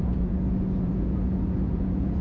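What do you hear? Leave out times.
Airbus A320 cabin noise on descent, heard by a window over the wing: a steady rumble of the engines and the air rushing past, with a steady hum.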